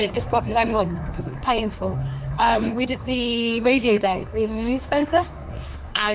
Walk Three: Running up the hill
Plymouth, UK, 4 October 2010, 16:10